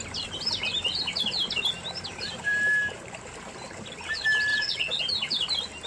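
Kecial kuning, a yellow white-eye, calling loudly: a short flat whistled note that recurs every couple of seconds, alternating with two bursts of rapid high chattering. A bird-lure recording meant to draw in and set off wild white-eyes.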